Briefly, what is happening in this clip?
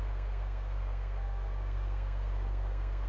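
Electric fan running steadily.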